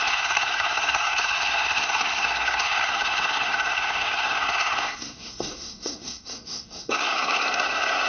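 Cordless water flosser's pump running with a steady, fast-pulsing buzz as it shoots its water jet. The buzz stops for about two seconds around the middle, then starts again.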